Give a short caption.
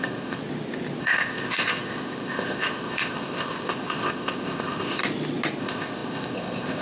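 Small screwdriver and tiny screws clicking and tapping against an iPhone 5's metal housing and logic board while the hex screws are driven in: scattered irregular ticks.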